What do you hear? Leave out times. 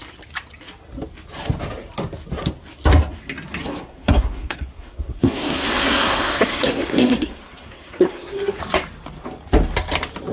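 Shredded potatoes being rinsed in a pot in a stainless-steel sink to wash off their starch: water splashing and sloshing, with scattered knocks and clicks as a plastic colander is handled.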